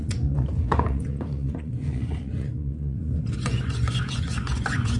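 Metal spoon stirring sugar into a syrup-and-milk mix in a metal mug, scraping and clinking against the mug's sides and bottom. It eases off briefly in the middle and picks up again toward the end.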